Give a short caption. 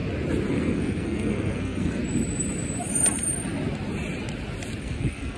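City street traffic rumble heard while walking on the sidewalk, with a jacket rubbing over the phone's microphone.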